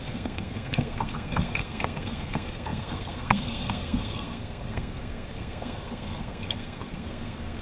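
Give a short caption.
Water sloshing and lapping along the hull of a kayak being paddled on a river.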